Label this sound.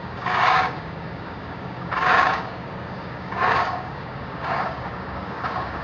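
shovel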